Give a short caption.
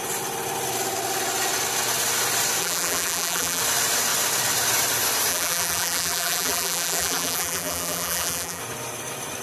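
Benchtop bandsaw switched on with a click and running up to speed.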